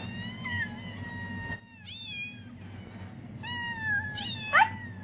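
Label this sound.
cat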